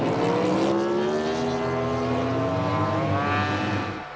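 Suzuki GSX-RR MotoGP bike's inline-four engine at high revs, its pitch climbing as the bike accelerates. The sound falls away about four seconds in as the bike passes.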